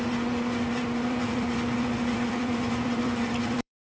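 A steady machine hum at one constant low pitch over background noise, cutting off abruptly near the end.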